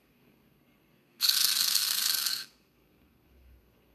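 A REV Robotics DC motor with gearbox spinning a wheel at half power for about a second under a timed autonomous program, a whirring gear whine that starts and cuts off abruptly. A faint low thump follows near the end.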